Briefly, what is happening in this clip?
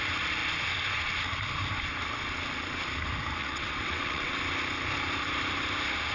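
Dirt bike engine running at low speed under a steady rush of wind noise on the action-camera microphone, with a few light knocks along the way.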